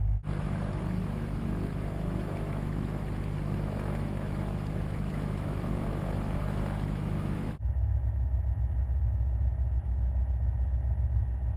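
Diamond DA40 light aircraft's piston engine and propeller running just after start. From about half a second to about eight seconds in, a louder hissing mix of propeller and engine noise heard from outside; after that, the low steady engine drone from inside the cabin, growing louder near the end.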